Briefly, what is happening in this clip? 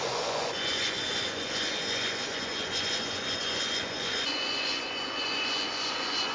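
GTD-350 gas turbine engine, run with its free turbine removed, running loud with a high-pitched whine.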